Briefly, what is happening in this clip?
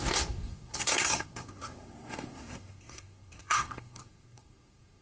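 Plastic surprise eggs rattling and knocking together as a hand rummages through a bin of them.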